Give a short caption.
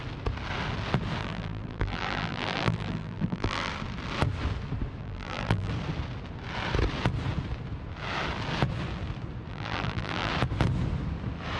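Aerial fireworks display.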